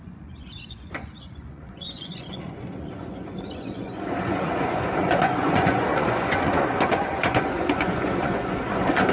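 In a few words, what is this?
miniature train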